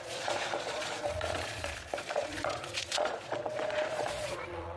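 A plastic bag of frozen ice knocking and rubbing against the wall of a plastic pitcher of green drink as it is pushed in, a scatter of sharp clicks and knocks over a steady hiss.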